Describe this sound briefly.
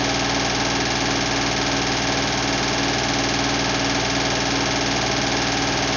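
Beko WTK104121W front-loading washing machine spinning its drum at a steady speed: an even motor whine and hum that holds the same pitch and level throughout.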